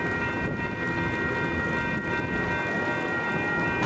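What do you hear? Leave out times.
Train cars rolling past a grade crossing with a steady low rumble, over which the crossing's warning bells keep up a continuous ringing.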